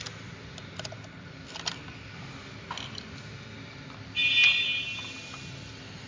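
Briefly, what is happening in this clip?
Small clicks and rattles of screws and a plastic cover being handled as the controller compartment on an electric bike's frame is opened.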